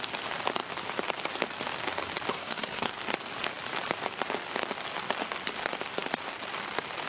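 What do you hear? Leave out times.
Heavy rain falling on a pond's surface: a dense, steady patter of drops splashing into the water.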